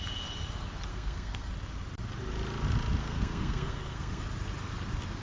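A motorbike riding along: a low, steady rumble with the wind buffeting the microphone, growing somewhat louder about halfway through.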